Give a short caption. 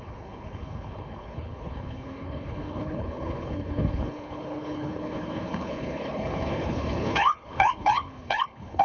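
Phoenix Fire Department rescue ambulance pulling off on a code 3 call: its engine revs up and pulls away.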